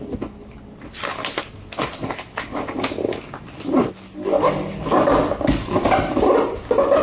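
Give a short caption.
Gift wrapping paper rustling and crinkling as it is folded and pressed over a cardboard carton.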